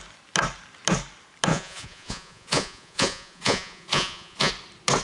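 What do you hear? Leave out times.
A hand tool striking wood.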